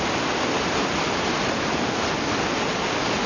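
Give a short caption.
Monsoon-swollen river in flood, its fast brown water rushing and churning over rocks in a steady, loud roar without a break.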